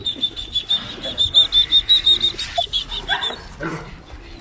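Dogs crowding round a person in excited greeting: a fast run of short, high-pitched squeals at an even pitch, about five a second, that stops about three and a half seconds in, with scattered clicks.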